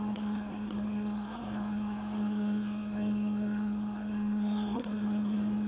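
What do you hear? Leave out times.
Drop tower's lift machinery hauling the ring gondola up the 61 m tower.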